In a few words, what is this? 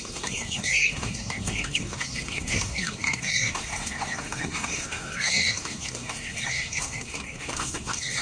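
chicken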